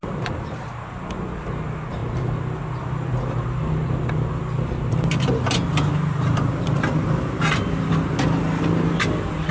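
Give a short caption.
Scattered metallic clinks and taps of a wrench, bolts and metal intake parts as an aftermarket air intake and heat shield are fitted in an engine bay.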